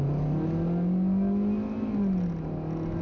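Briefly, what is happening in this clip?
The Hyundai Accent's 1.6-litre direct-injection four-cylinder accelerating from a pull-away, heard from inside the cabin.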